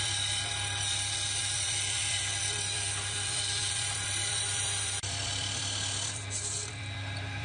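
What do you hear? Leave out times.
Electric motor spinning a wire wheel brush with a steady hum.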